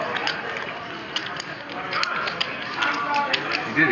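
Poker chips clicking against one another in irregular light clicks over low table chatter.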